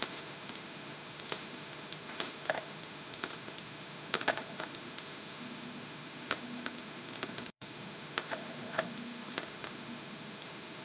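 Metal knitting needles clicking and tapping against each other as stitches are knitted, in faint, irregular clicks a fraction of a second to a second apart.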